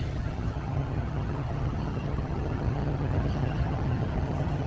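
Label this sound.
wind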